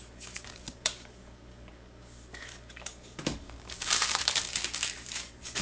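Small taps and clicks of cards being handled. About four seconds in comes a brief burst of crinkling from a foil trading-card pack wrapper.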